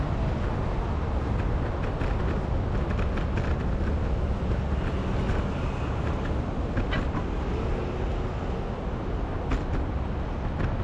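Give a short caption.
Steady wind and road noise on the microphone of a camera carried on a moving bicycle, with city traffic around it.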